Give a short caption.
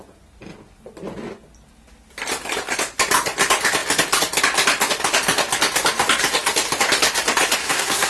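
Metal cocktail shaker being shaken hard.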